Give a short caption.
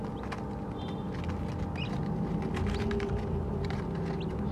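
Baby chicks pecking chick feed crumbles in a plastic feeder: rapid, irregular clicks and taps, with a couple of brief high peeps. A steady low hum runs underneath.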